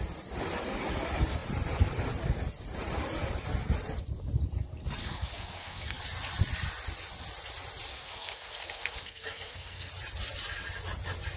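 Garden hose spray nozzle rinsing oven cleaner off a fiberglass boat hull: a steady hiss and splash of water on the hull, breaking off briefly about four seconds in.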